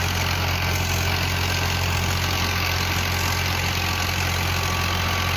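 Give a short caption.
Tractor's diesel engine running steadily with a low, even drone, driving a rear-mounted rotary tiller that churns the soil.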